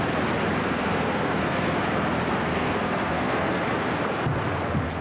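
Churning water of a boat's wake, a steady loud rush of foaming water.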